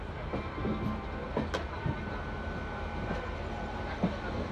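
Passenger train coach rolling slowly over the tracks, heard through an open doorway: a steady low rumble with irregular clacks and knocks of the wheels over rail joints, the sharpest one near the end, and a faint thin whine for a couple of seconds in the middle.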